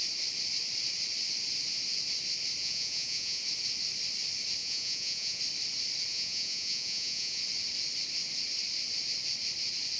Вирпазар, Montenegro - Swamp near Virpazar
On my way to a camp near Virpazar, Montenegro, I stopped on the dusty road and listened to the sound of the swamp.